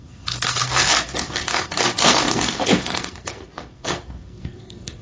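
Foil wrapper of a Yu-Gi-Oh! booster pack being torn open and crumpled by hand: loud crinkling and crackling for about three seconds, followed by a couple of softer clicks of cards being handled.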